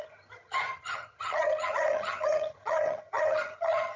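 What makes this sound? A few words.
dog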